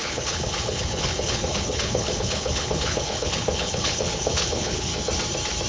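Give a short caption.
Steel plane blade scraping back and forth on wet abrasive film over plate glass in quick, even strokes: the back of a new plane iron being flattened as metal is ground off.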